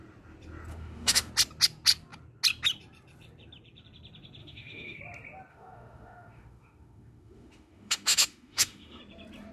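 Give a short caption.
Grey-cheeked bulbul (cucak jenggot) calling in three bouts. Each bout is a rapid string of loud, harsh notes, and the first two run on into a higher buzzy trill.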